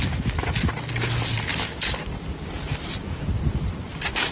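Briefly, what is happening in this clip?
Gloved hands digging into and pressing potting soil in plastic nursery pots: faint, irregular rustles and scrapes.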